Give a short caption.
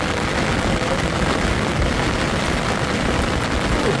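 Steady rain falling, an even hiss throughout.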